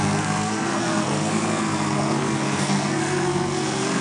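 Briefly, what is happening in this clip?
The engines of several radio-controlled 3D aerobatic model airplanes buzzing while the planes hover on their propellers. Their pitches waver up and down as the throttles are worked.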